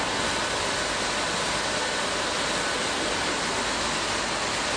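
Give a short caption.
WEEKE Optimat BHX 560 CNC through-feed drilling machine running: a steady, even rushing noise with a faint high whine.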